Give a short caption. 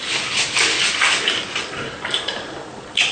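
Close-miked chewing and mouth sounds while eating French fries: many small, irregular wet crackles and smacks.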